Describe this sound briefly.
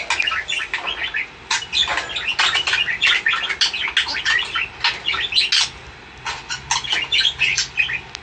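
Budgerigar with a missing upper beak chattering softly: runs of quick, high chirps and warbles broken by short pauses.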